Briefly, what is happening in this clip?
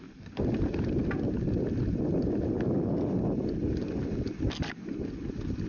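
Mountain bike rolling down a rough, stony singletrack, heard from a bike-mounted action camera: a continuous rumble with the clatter and knocks of the bike and tyres over stones and roots.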